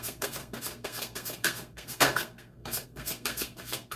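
Deck of tarot cards being shuffled by hand in an overhand shuffle, cards pulled off the top of the deck in a quick, even run of light slaps and flutters, about five a second.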